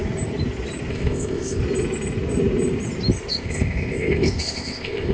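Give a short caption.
Outdoor countryside ambience: wind rumbling and buffeting the microphone.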